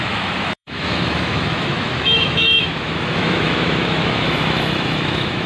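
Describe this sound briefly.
Heavy urban road traffic, mostly motorcycles and cars running past.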